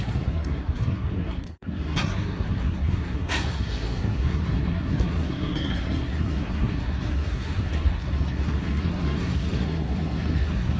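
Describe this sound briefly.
Freight train of covered hopper cars and locomotives rolling past with a steady low rumble.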